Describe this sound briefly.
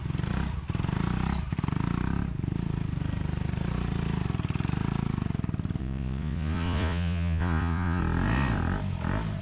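Stunt motorcycle engine revving, its pitch climbing and dropping as the rider works the throttle to hold a wheelie.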